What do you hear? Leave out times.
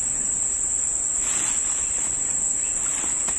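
Insects keeping up a steady, high-pitched shrill chorus.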